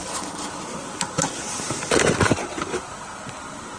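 Two short sharp clicks about a second in, then a louder knock with a brief rustle around two seconds, over a faint steady hiss that is all that remains near the end.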